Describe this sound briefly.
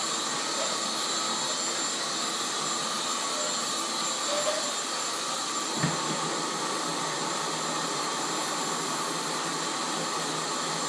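Vacuum cleaner with hose and floor wand running steadily, a constant whine over the rush of air.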